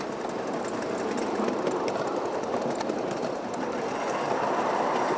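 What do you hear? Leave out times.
7¼-inch gauge coal-fired Wren steam locomotive running along the track with its driver aboard: a steady, loud mix of exhaust and wheels on the rails.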